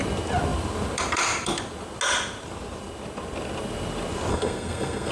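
Sharp metallic clicks and knocks from the stainless-steel and teak folding table frame as a locking part is worked into its hole: a quick run of clicks between a half and one and a half seconds in, then one louder knock with a short ring. The part is stiff and doesn't line up easily.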